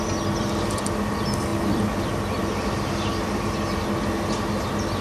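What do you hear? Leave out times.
Steady low mechanical hum with a faint steady higher whine, and a few faint short high chirps.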